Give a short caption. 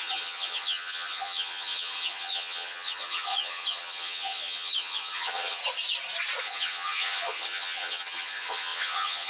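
Small birds chirping busily in the background.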